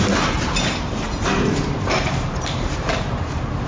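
Footsteps on asphalt: a few faint, evenly spaced steps over a steady outdoor background hiss.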